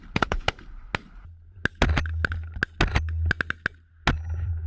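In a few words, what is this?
geese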